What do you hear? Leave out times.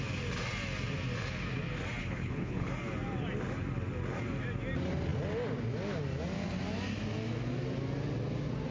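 Road-racing motorcycle engines running at idle with a steady hum.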